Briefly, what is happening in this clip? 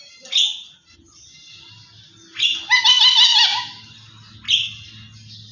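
Black-capped lory screeching again and again.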